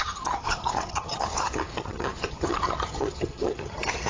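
Close-miked eating of spicy river snails: wet chewing and smacking with quick mouth clicks, several a second.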